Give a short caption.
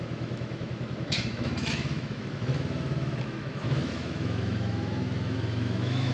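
Honda CB500X parallel-twin motorcycle engine running on the move, its pitch shifting a little with the throttle, under steady wind and road noise.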